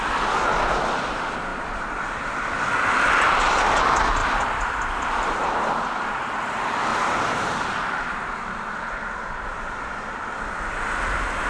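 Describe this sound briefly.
Small twin-engine propeller plane taking off and climbing past.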